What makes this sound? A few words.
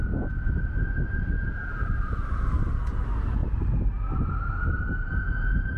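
siren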